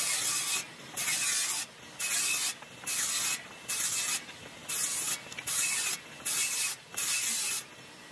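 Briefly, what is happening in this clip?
A power saw cutting wood in a quick series of short passes.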